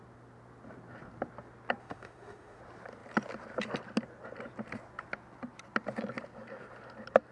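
Irregular sharp pops and clacks of airsoft gunfire and BB hits in the field, several a second at their busiest, over a steady low hum. The loudest crack comes near the end.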